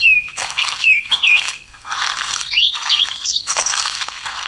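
Footsteps crunching unevenly, each step a short rustling crunch, while a small bird chirps in quick, curling calls over them.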